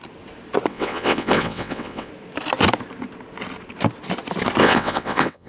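Packing tape being peeled and torn off a cardboard shipping box, an uneven run of crackles and snaps with crinkling tape and cardboard, sharpest toward the end.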